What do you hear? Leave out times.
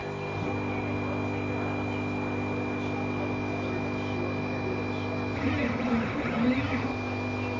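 Stepper motors of a HE3D K280 delta 3D printer humming with several steady tones while it probes the bed during a G29 auto-leveling run.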